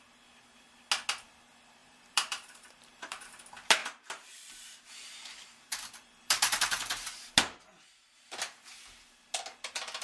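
Computer keyboard being typed on: scattered single keystroke clicks, a fast run of typing about six and a half seconds in, and another short flurry near the end, over a faint steady hum.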